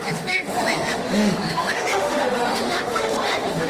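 Many overlapping voices chattering at once, with no single speaker standing out.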